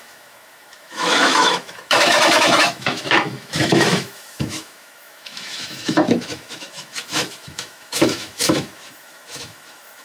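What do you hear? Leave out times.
Oriented strand board floor panels scraping and rubbing against each other and the floor as they are slid and pushed into place, in several bursts of scraping with short knocks between them.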